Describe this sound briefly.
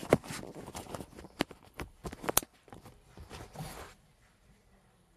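Handling noise of a small camera being fitted into place: scattered clicks, taps and rustles.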